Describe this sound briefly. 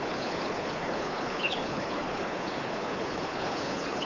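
Steady rushing of running water, an even hiss.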